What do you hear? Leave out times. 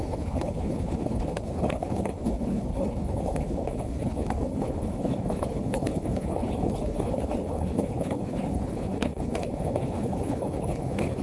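A narrow-gauge steam train passing at close range over a level crossing: the steam locomotive first.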